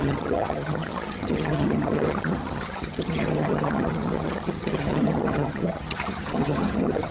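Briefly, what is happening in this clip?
Blackfish Andaman paddles dipping and pulling through river water beside a tandem inflatable paddleboard, with irregular splashes and drips.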